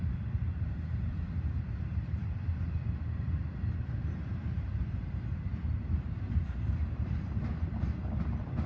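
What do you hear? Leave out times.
CSX intermodal freight train's double-stack container well cars rolling past, a steady low rumble of steel wheels on rail.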